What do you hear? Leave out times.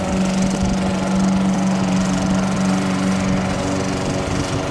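Walk-behind gasoline rotary lawn mower running steadily at a constant engine speed while being pushed across grass.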